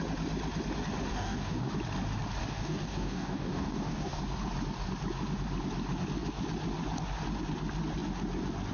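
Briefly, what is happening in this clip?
Off-road 4x4's engine pulling through a mud puddle.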